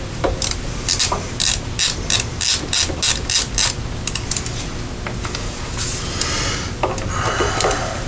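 Hand hex driver tightening the set screws that lock a tool holder in a South Bend milling machine's spindle. A run of sharp clicks, about three a second, comes first, then a rougher scraping sound, then one last click near the end.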